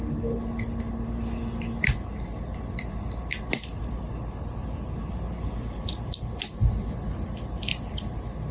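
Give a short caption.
Small spring-loaded cutters nipping away the thin tack-welded metal frame of an iPhone 12 front camera assembly piece by piece: scattered, faint, sharp snips and clicks at irregular intervals.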